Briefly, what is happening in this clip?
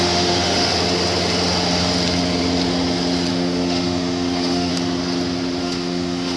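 A vehicle engine running steadily, its hum holding one pitch throughout.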